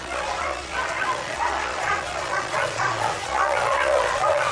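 A chorus of many dogs barking and yipping over one another, growing denser and louder about three and a half seconds in.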